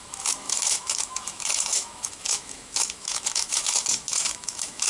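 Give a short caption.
MoYu Weilong 3x3 speedcube turned fast through a solve: rapid runs of plastic clicking and clacking as the layers snap round, broken by short pauses between move sequences. The cube is new and not yet lubricated.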